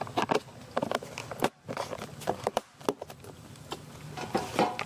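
Snap-on plastic lids being pressed onto plastic food boxes and the boxes knocked down onto a steel plate: a scattered series of sharp clicks and knocks.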